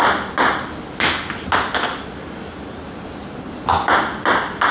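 Table tennis ball struck with a bat and bouncing on the table during serves, heard as short sharp clicks. They come in two quick runs of about five each, the second starting about three and a half seconds in.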